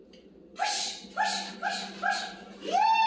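A dog giving four short, high yips, then a long, loud whine that slowly falls in pitch.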